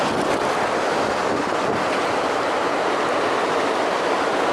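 Steady wash of choppy river water with wind on the microphone, with a few faint splashes from a hooked skygazer at the surface in the first half second.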